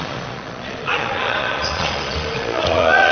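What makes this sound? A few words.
volleyball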